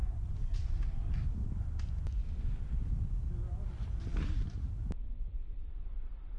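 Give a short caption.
Steady low rumble of wind buffeting the camera microphone, with a few sharp clicks and faint distant voices.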